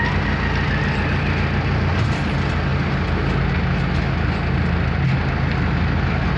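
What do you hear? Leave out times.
Minibus engine running and the body rattling as it drives, heard from inside the cabin, with a few sharp clicks and knocks.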